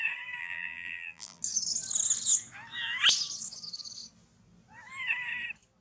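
Baby macaque crying in distress: a wavering cry, then shrill screams, a rising screech and one more short cry near the end.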